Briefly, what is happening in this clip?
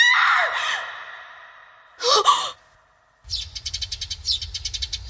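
A girl's high-pitched cry trailing off with an echo.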